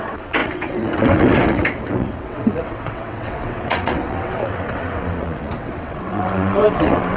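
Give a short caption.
City street sounds: a tram at a stop, indistinct voices and traffic.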